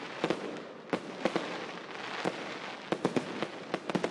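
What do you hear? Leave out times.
Fireworks display: many sharp bangs from aerial shells in quick, uneven succession over a continuous crackle of bursting stars.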